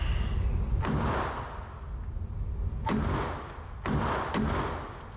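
Four .22 LR pistol shots from a Beretta 21A firing CCI Stinger rounds, spaced unevenly, the last two about half a second apart, each with a short echoing tail.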